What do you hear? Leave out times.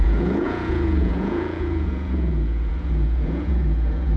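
Jeep Wrangler Rubicon 392's 6.4-litre HEMI V8 idling steadily.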